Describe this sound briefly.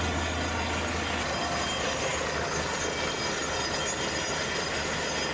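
Borewell drilling rig running while drilling: a loud, steady mechanical din with many high whining tones over a low drone.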